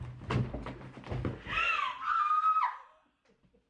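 A woman laughing in short bursts, then letting out one long high-pitched squeal that wavers in pitch and cuts off about three seconds in.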